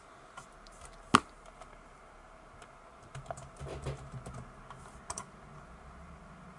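Typing on a computer keyboard: scattered key presses with one sharp, louder click about one and a half seconds in and a quicker run of keystrokes around the middle.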